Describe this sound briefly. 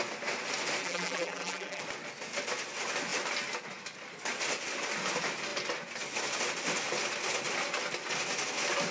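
Quicklime sorting-line conveyor belts and their chain drives running, with lumps of lime rattling along the belts: a loud, steady mechanical clatter.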